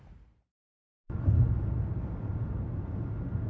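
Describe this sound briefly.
Road noise inside a moving car.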